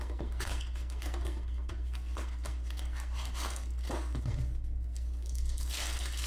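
Plastic and foil wrapping of a football trading card box and pack being torn open and crinkled by hand, in short rustling bursts, the loudest near the end.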